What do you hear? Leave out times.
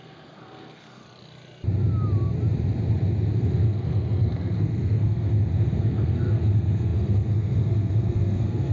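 Catamaran's engines running underway.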